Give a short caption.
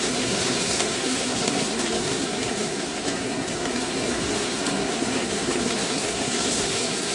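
Chicken drumettes sizzling steadily in hot oil in a nonstick frying pan as they are turned with chopsticks.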